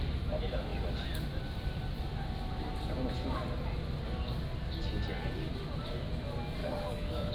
Seyseykedan No Sikoki No Pongso No Tao, Taiwan - In the airport lobby
In the airport lobby
Taitung County, Lanyu Township, Lanyu Airport (KYD)